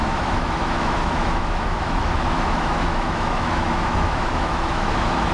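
Steady running rumble of a Mexico City Metro train, heard from inside the passenger car, with a steady motor hum over the rolling noise.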